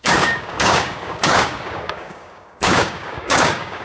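Five shotgun shots: three in quick succession, a pause of just over a second, then two more, each tailing off briefly.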